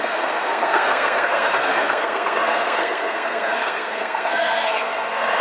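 Double-stack container well cars of a freight train rolling past close by: the steady, loud noise of steel wheels running on the rails.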